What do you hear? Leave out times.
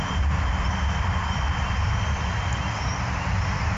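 Outdoor ambience by a pond.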